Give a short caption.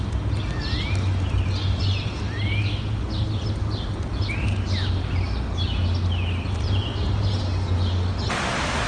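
Wild birds chirping and calling: many short chirps and quick rising notes, repeated, over a low steady rumble.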